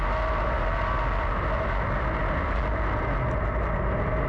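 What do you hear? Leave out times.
410 sprint car's V8 engine running at racing speed, heard from inside the cockpit: a loud, steady drone whose pitch wavers slightly as the throttle works.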